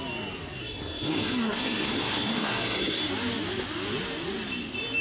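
Many motorcycles riding past close by, their engines revving, making overlapping pitches that rise and fall. The sound is loudest from about one to three seconds in, as a thick cluster of bikes goes by.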